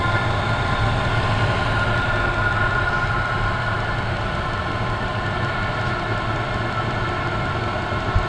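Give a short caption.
Chinese all-in-one 8 kW diesel parking heater running steadily while warming up, its blower fan whining over a low burner rumble as it pushes warm air out of the outlets. Not real quiet.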